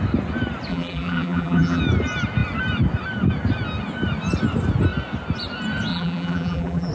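A flock of birds giving rapid, repeated honking calls that stop about six and a half seconds in, over a low, gusty rumble.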